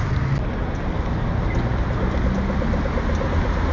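Steady city street traffic noise from passing cars and motorbikes, with a fast, even ticking for a second or two in the middle.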